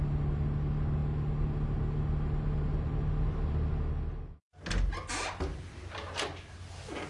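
Steady hum of a car driving, the engine and road noise heard inside the cabin; it cuts off suddenly about four and a half seconds in. Then a low thump and a few scattered knocks and clicks from a door.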